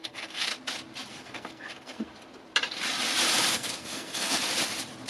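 Thin plastic sheeting crinkling and rustling faintly as it is handled and taped in place, with a denser stretch of rustling about three seconds in.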